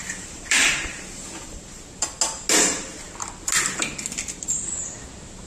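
A knife blade tapped against an eggshell to crack it open over a bowl: about five sharp taps, the loudest about a second in and near three and four seconds.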